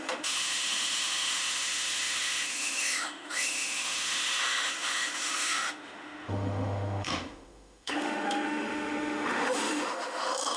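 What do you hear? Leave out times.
Drill press motor running with a steady hum as a hole saw cuts into plywood.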